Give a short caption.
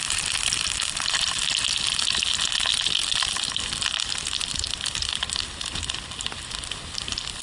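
Food frying over a fire.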